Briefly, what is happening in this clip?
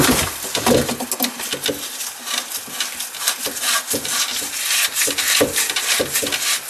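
Plastic slip nut on a PVC sink-drain tailpiece being worked and turned by gloved hands: irregular small clicks, scrapes and creaks of plastic on plastic.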